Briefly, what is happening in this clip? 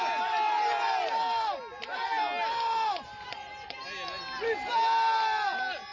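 Several people shouting drawn-out encouragement to a rowing crew.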